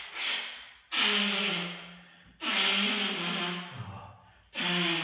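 A man blowing his nose hard: two short puffs, then three long, wet honking blows, each starting suddenly and trailing off over about a second.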